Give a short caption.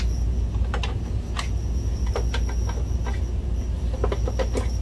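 Irregular clicks and taps of hands and tools on a plastic projector case as loose case screws are worked out, over a steady low hum. A faint high whine comes and goes.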